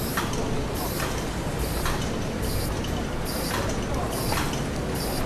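Factory machinery running with a steady, regular clank a little faster than once a second over a constant low rumble.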